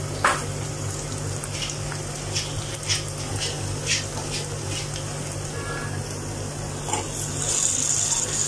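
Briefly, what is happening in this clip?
Onions, tomatoes and green chillies sizzling in oil in a non-stick frying pan, with a metal spoon clicking and scraping against the pan.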